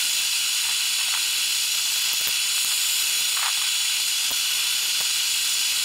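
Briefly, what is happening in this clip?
Steady, faint hiss of a propane gas forge burner, with a few light clicks here and there.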